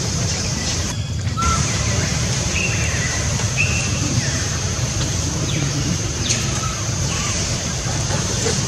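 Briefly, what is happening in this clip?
Outdoor ambience.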